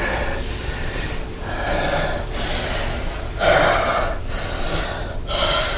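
A person's heavy, gasping breaths, about one a second.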